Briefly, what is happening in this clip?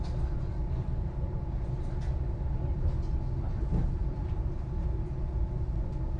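Passenger train's steady low rumble with a constant hum, while it stands at the station platform.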